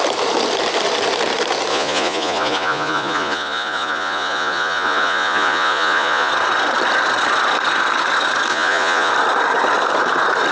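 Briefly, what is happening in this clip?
Live-steam 16mm-scale garden railway trains running close by: a steady hiss with a constant clicking and rattle of small carriage wheels over the track.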